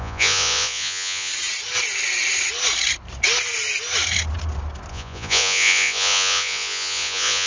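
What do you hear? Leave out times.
A handheld power tool runs under load with loud high-pitched noise.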